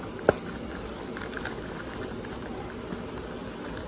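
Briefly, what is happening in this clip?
Scattered clicks, taps and rustles of a trading-card box and its packaging being handled on a glass counter.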